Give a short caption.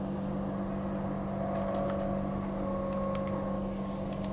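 Inside a Transperth A-series electric multiple unit running between stations: a steady hum with a constant low tone and fainter higher tones over a rumble.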